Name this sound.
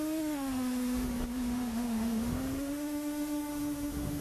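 RC aircraft motor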